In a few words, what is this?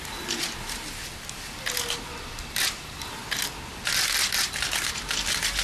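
fire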